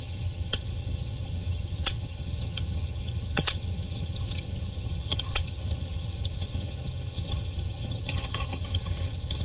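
Wood campfire embers crackling: scattered sharp pops and snaps, two of them louder, over a low steady rumble.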